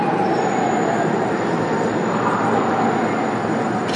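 Steady traffic and street noise of a busy city street, with a short hiss near the end.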